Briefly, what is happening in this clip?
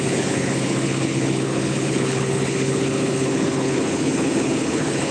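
Ship's main diesel engine running at a steady speed in the engine room: a loud, even drone with a steady low hum and no change in pitch.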